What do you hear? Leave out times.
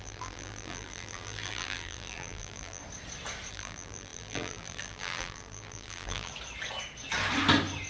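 Long metal skimmer ladle stirring and scooping thick broth in a large metal cooking pot.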